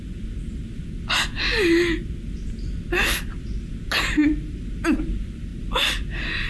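A woman sobbing: about six sharp, breathy sobs and gasps, some with a short falling whimper, starting about a second in.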